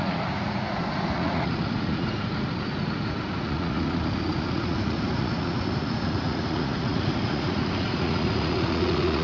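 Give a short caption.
A column of diesel farm tractors driving past one after another, engines running and tyres on the road, the sound swelling each time a tractor passes close.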